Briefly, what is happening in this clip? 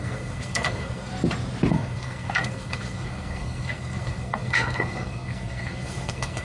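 Kitchen knife scoring raw chicken leg pieces on a wooden cutting board: irregular knocks and taps of the blade against the board.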